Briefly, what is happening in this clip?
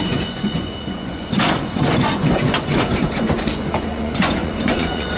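Hiroshima Electric Railway streetcar rolling slowly over track joints and points.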